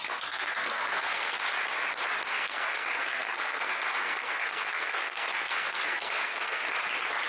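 Audience applauding: dense, many-handed clapping that starts suddenly and holds steady.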